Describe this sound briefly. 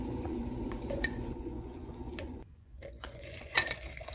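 Kitchen handling sounds.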